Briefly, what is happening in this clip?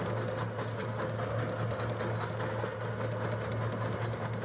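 Farm tractor engine running steadily with a constant low hum while it pulls a nursery uprooter through the ground, lifting out old currant and gooseberry stumps.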